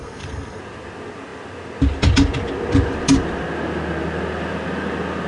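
Computer keyboard keys clicking as a terminal command is typed: one keystroke at the start, then a quick run of about six keystrokes about two seconds in, the last one the loudest.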